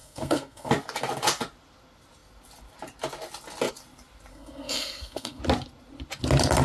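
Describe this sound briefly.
Irregular plastic clicks, taps and short rustles of small tools and spring clamps being handled on a repair mat.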